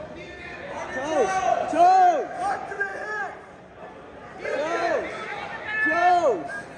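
Coaches and spectators shouting in a gym, loud drawn-out calls in two spells with a lull in between, and a short high whistle near the end.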